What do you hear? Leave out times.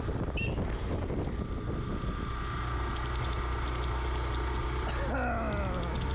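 Hero XPulse 200 single-cylinder motorcycle engine running while riding, with wind and road noise.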